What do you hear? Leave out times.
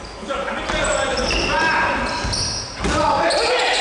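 A basketball bouncing on a hardwood gym floor during play, with players' voices and calls throughout. It echoes in a large indoor hall.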